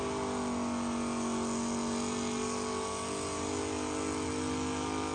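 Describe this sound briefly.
Square-body Chevrolet pickup's engine working at high revs under load while dragging a weight-transfer pulling sled.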